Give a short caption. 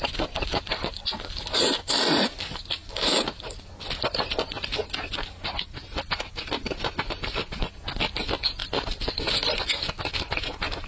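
Close-up mouth sounds of noodle eating: wet chewing and small mouth clicks throughout, with about six loud slurps of saucy noodles.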